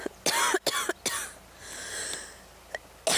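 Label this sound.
human voice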